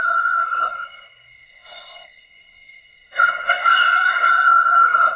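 A rooster crowing twice, cock-a-doodle-doo, each crow ending on a long held note that slides slightly down. The first crow fades about half a second in, and a second full crow starts about three seconds in. The cockcrow signals dawn.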